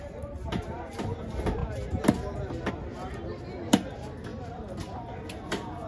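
A large fish-cutting knife chopping trevally pieces on a wooden log block: several sharp strikes at uneven intervals, the loudest about four seconds in.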